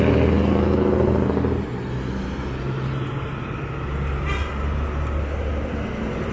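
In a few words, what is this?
truck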